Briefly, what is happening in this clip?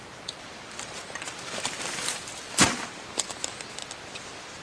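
Rustling and handling of a backpack and gear on the forest floor.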